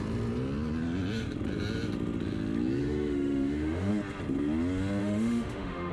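Dirt bike engine revving hard under acceleration, its pitch climbing and dropping several times as it shifts through the gears.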